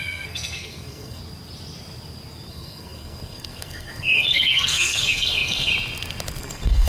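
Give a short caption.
A songbird singing outdoors.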